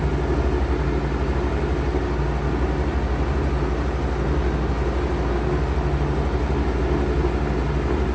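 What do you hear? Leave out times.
2000 Bard 4-ton wall-hung heat pump running steadily in heat mode, its compressor and fan giving an even, unbroken hum.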